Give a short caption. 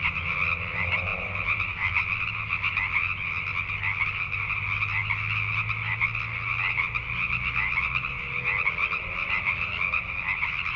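A dense chorus of many Pacific tree frogs calling at once, their short calls overlapping into a continuous din. A faint low steady hum lies underneath.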